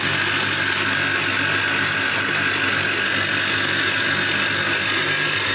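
Electric stand mixer running steadily, its wire whisk beating egg whites into a white foam for chiffon cake meringue: a constant motor hum with a steady higher whine.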